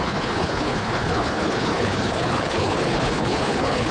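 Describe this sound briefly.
Steady wash of ocean surf breaking and running up the beach.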